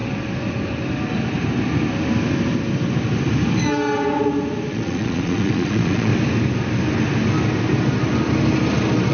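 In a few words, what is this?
passenger train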